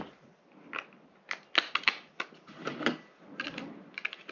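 Small hard plastic parts being handled and snapped together by hand: a run of sharp clicks and short rattles, with a cluster of quick clicks near the end.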